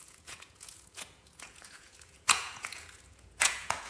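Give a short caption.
Slime being handled and pulled from its container over a tray of slime.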